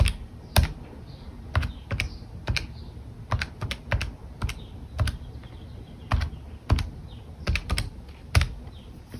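Buttons being pressed on a Casio fx-115ES PLUS scientific calculator: a string of about twenty soft, irregularly spaced clicks as a long expression is keyed in.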